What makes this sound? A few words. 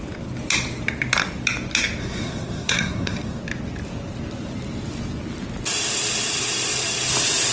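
running water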